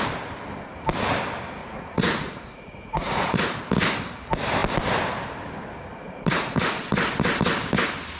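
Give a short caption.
Brothers Fireworks 'Bamboozle' 42-shot 500 gram cake firing: fast volleys of shots launching and bursting in quick succession.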